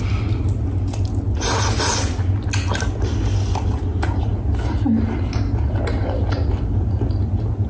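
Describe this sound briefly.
Close-miked chewing of roast chicken: a steady run of wet mouth clicks and smacks, with the odd light clink of wooden chopsticks against a glass dish. A low steady hum sits underneath.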